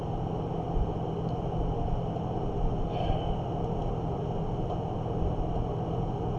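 Steady low rumbling background noise with a hum underneath, unchanging throughout.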